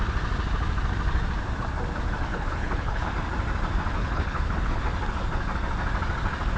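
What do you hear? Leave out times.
Steady low rumble and hiss of open-air background noise, with no distinct events.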